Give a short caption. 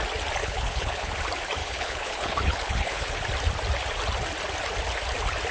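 Shallow rocky mountain stream running over stones and through a small riffle: a steady rush and ripple of water, with a low rumble that comes and goes underneath.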